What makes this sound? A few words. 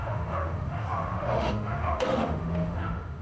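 dog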